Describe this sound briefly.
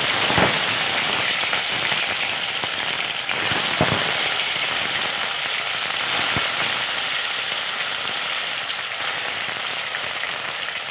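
Turmeric-coated rohu fish steaks deep-frying in hot oil in a wok: loud, steady sizzling with scattered crackling spits.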